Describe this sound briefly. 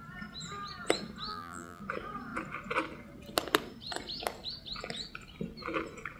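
Cats eating from a bowl.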